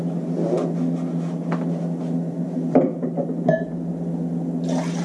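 A few light knocks and clinks of a glass measuring cup and kitchen items on a countertop, the sharpest about three seconds in, over a steady low hum; a hiss starts near the end.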